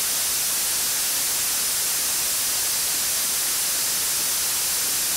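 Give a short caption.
Korean launch vehicle's 7-tonne-class liquid-oxygen/kerosene third-stage rocket engine in a steady-state hot-fire burn: a loud, unbroken rushing hiss, strongest in the high range, with no change in pitch or level.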